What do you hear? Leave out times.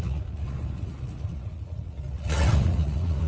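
Chevy pickup truck engine running as the truck fords a river.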